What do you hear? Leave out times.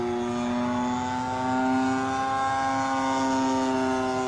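Gasoline engine and propeller of a large RC Piper J-3 Cub model airplane in flight, running at a steady pitch.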